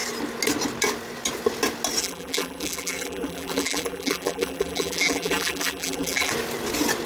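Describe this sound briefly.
Steel slotted spoon scraping and clinking against a non-stick pressure cooker while stirring thick chole gravy, with a low sizzle underneath.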